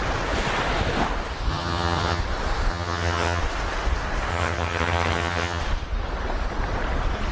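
Sea waves washing ashore, with wind rumbling on the microphone: a steady, rough rush with no distinct breaks.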